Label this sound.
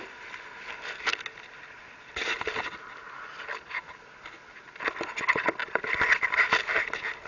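boat on water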